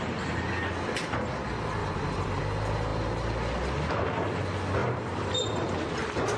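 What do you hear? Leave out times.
Heavy diesel engines of earth-moving machines running hard under load, with sharp metal knocks and clanks as the machines strain against the truck's body.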